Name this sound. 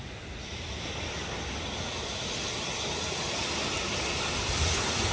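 surf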